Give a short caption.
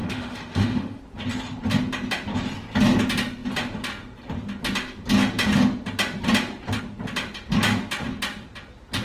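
Runs of rapid metallic clicking as a wrench tightens the nut on a concrete mixer's wheel axle.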